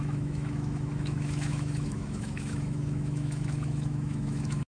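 A steady low mechanical hum, with faint splashes and drips of water as a wet cloth is wrung out over a basin. The sound cuts off abruptly just before the end.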